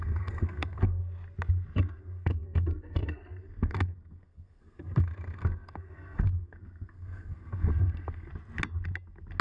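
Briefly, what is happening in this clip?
Steady low rumble of a moving camera rig on a brushy dirt trail, with many sharp clicks and crackles of twigs, leaves and branches. The rumble drops away briefly a few times.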